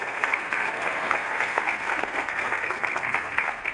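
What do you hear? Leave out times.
Audience applauding.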